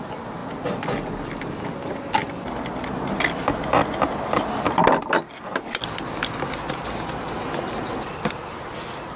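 Small clicks, taps and rattles of a screwdriver and a plastic shore-power plug being assembled onto a cable by hand. They come most thickly between about three and a half and five and a half seconds in, with the loudest click about four and a half seconds in.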